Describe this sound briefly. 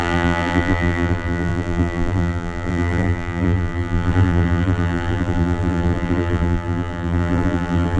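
A McDonnell Douglas MD-11F trijet's engines at taxi power as it turns onto the runway: a steady jet whine over a low rumble.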